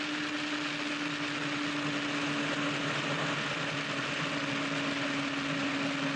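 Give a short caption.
DCB performance boat's engines running at high speed under a dense rush of wind and water, heard from the open cockpit. The engine drone falls slowly in pitch as the boat slows from about 148 to about 104 mph.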